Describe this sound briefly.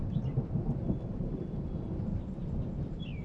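Long, low rumble of rolling thunder with rain.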